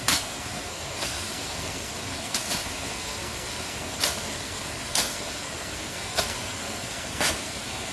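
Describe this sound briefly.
A bladed hand tool chopping into soil and undergrowth in short, sharp strikes.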